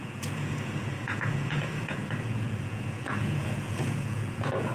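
Serving plate and wooden spoon tapping against a cooking pot as chopped tomatoes and green chillies are tipped into simmering chickpea curry and stirred: scattered light clicks and knocks over a low steady hum.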